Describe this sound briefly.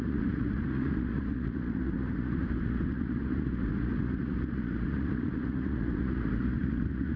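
Dirt bike engine running steadily at riding speed, heard through a helmet-mounted camera with wind rush on the microphone.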